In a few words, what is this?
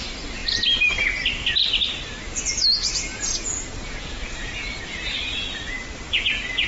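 songbird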